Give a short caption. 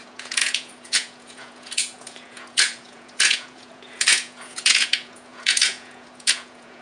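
Hand pepper mill grinding black peppercorns.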